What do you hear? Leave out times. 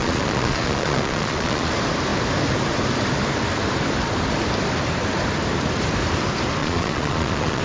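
River rapids rushing and churning around a boulder: a steady, loud rush of white water.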